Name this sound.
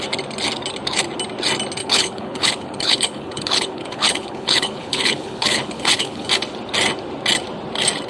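faucet mounting nut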